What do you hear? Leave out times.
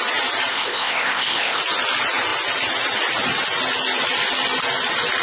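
Water spraying from a handheld shower head into a bathtub.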